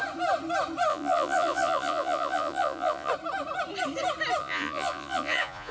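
Gibbon calling: a fast run of rising-and-falling hooting notes, about six a second, with a lower pulsing voice underneath. The calls thin out near the end.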